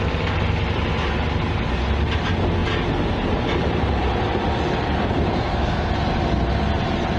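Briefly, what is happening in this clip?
The Detroit Diesel engine of a big four-wheel-drive tractor running steadily as it tows a long string of steel plows, with a faint clatter from the plow frames rolling over pavement.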